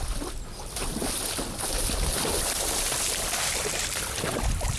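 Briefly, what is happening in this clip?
Sloshing, splashing footsteps of a person wading through a shallow muddy puddle in chest waders.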